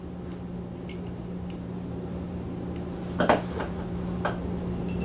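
A few light clicks and taps as a small screw is handled and started into a ceiling fan's light-kit fitter plate, over a low steady hum.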